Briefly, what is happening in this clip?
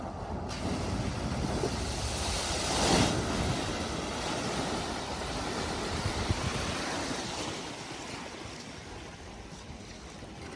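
Floodwater splashing and rushing around a car as it drives through a flooded ford, with wind on the microphone.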